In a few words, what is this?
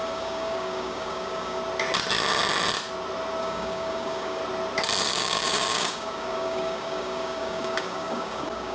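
MIG welder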